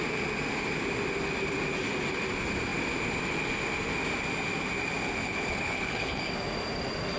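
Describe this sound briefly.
Moscow metro train moving along the platform: a steady rumble of wheels on rail with a high whine.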